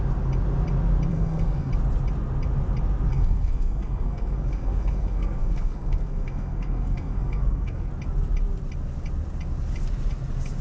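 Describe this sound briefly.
Cabin sound of a Nissan Navara pickup's 2.5-litre four-cylinder diesel running, with steady road rumble while driving.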